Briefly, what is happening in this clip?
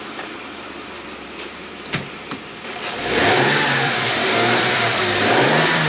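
Mercedes-Benz W210 E320's 3.2-litre V6 petrol engine idling.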